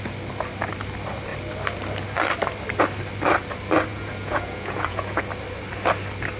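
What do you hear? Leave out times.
Close-miked chewing and mouth sounds of someone eating rice and paneer by hand.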